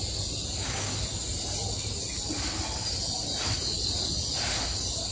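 Steady high-pitched chirring of an insect chorus, crickets or similar, unbroken throughout.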